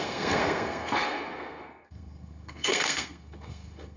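Desert Tech HTI bullpup rifle firing one large-calibre shot, the report sudden and very loud and ringing on for about two seconds. About three seconds in, a quick run of sharp metal clicks as the bolt is worked.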